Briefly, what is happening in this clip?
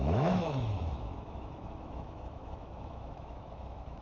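Kawasaki ZX-11's inline-four engine running at idle and revved with quick throttle blips.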